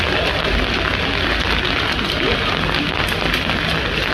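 Steady heavy rain falling, with scattered sharp drop hits close by.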